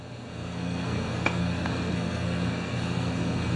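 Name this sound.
motor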